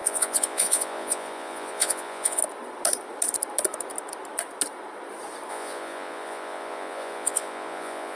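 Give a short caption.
Typing on a computer keyboard.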